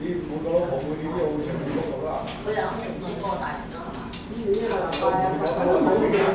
Hester St, New York, NY, USA - A Restaurant in Chinatown
Chinese Restaurant Ambience in Chinatown/Little Italy.
Sounds of restaurant crew cutting vegetables and clients chatting.
Zoom H6